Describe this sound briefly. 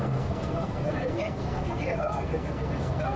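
Inside a moving city bus: the low drone of the bus's engine and drivetrain, shifting in pitch a few times as the speed changes, over steady road rumble from the tyres.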